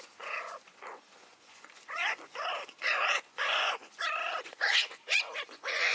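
American Hairless Terrier puppies, four weeks old, yelping and whining as they play, a quick string of about a dozen short, high yelps.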